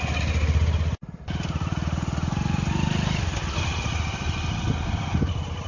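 A small engine running with a rapid, even beat, cut off for an instant about a second in. After about three and a half seconds the beat gives way to an uneven low rumble.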